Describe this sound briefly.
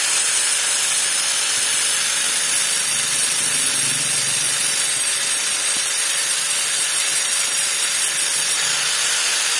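Power tool fitted with an old tile cutting disc, grinding the teeth of a bandsaw blade.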